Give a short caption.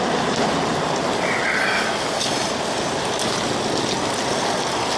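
Fountain water jets splashing into a stone basin: a steady hiss of falling water.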